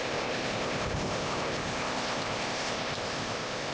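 High-tide surf washing up a boat ramp and spilling onto the pavement: a steady rush of breaking, foaming water, with wind buffeting the microphone in a rough low rumble.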